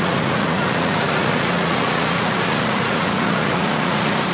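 Pulling tractor's diesel engine running at full power as it drags a weight-transfer sledge, a loud, steady, heavy note that wavers slightly in pitch under load.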